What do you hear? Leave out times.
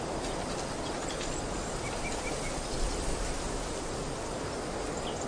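Steady wind across an open field of barley, rising in gusts a few times, with small birds chirping in short rapid trills now and then.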